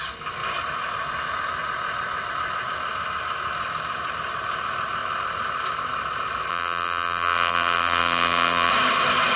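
The hydraulic pump of a radio-controlled Liebherr 960 SME scale excavator starts suddenly and whines steadily as the boom and bucket are worked. It gets louder about three quarters of the way through, as the loaded bucket is lifted.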